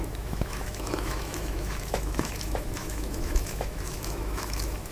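Fingers mixing rice with curry gravy on a steel plate: faint wet squishing with scattered small soft clicks.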